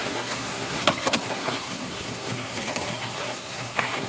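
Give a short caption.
Mud Mixer portable concrete mixer running with a steady hum while it feeds wet concrete out of its chute into a footing hole, with scattered ticks and patters from concrete and grit dropping in.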